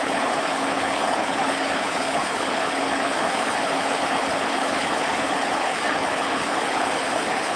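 PKP Cargo ET22 six-axle electric freight locomotive hauling open coal wagons and moving slowly: a steady machine hum with one constant tone running through it.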